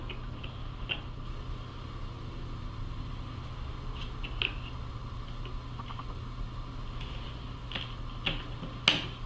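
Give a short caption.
Hard plastic clicks, knocks and rattles as an upright vacuum cleaner's base is taken apart by hand: the bottom plate comes off and the brush roll is lifted out, with parts set down on a wooden tabletop. The clicks come irregularly, several close together at times, over a steady low hum.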